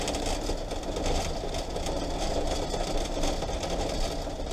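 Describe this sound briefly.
Camper van driving slowly over an unpaved gravel track, its engine running under a steady rattle from the dashboard.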